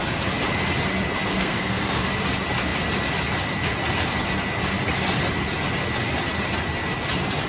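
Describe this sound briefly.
Refrigerator recycling line machinery running steadily: conveyors and a vibrating screen carrying crushed plastic and metal fragments, giving a dense even rattle with many small clicks.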